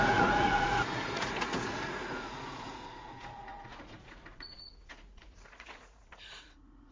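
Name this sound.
machine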